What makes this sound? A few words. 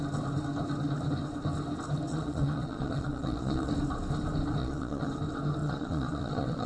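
drums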